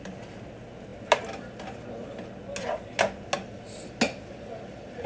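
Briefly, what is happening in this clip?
A handful of sharp kitchen clicks and knocks, about six in all.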